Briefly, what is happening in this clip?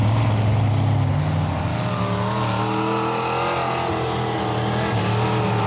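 Modified Dodge Ram mud truck's engine revving hard and held at high revs as its tyres spin in deep mud.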